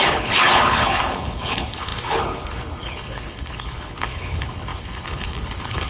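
A metal spatula scrapes and taps on the steel griddle top in the first second, then only faint scattered ticks over a low hiss.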